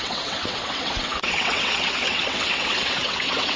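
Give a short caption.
Steady rush of a shallow stream of running water.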